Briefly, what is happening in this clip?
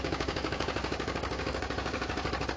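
Farm tractor engine working hard under load, pulling the weight sled, its rapid firing pulses running steadily and growing gradually louder.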